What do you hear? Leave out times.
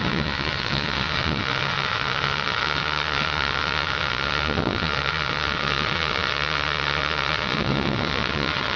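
A 1969 Rayes Commander 1200 tractor's Cummins 378 V6 turbo diesel engine idling steadily.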